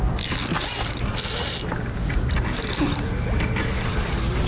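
Spinning fishing reel ratcheting in two dense bursts within the first two seconds, then a few shorter clicks, over a steady low rumble.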